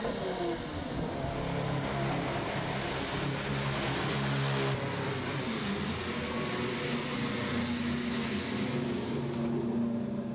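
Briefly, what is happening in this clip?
Honda HSV-010 GT500 race car's 3.4-litre naturally aspirated V8 running loud as the car comes past close by.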